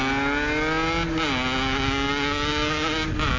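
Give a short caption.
Yamaha RX-King two-stroke single-cylinder engine ridden hard through a stock-style aftermarket exhaust.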